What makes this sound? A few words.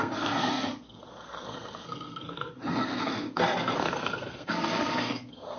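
creature roar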